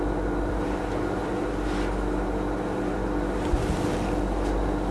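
Steady low background hum, room tone with a few faint steady tones in it, and one soft click a little after halfway.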